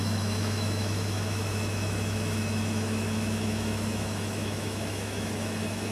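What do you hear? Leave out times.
OSIRIS portable mortuary refrigeration unit running: its compressor gives a steady low hum over an even hiss.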